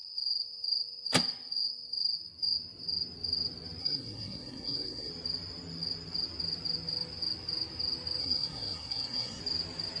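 A cricket chirping steadily in rapid, even pulses, with one sharp click about a second in.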